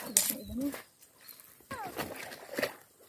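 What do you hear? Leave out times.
A dog wading in shallow river water.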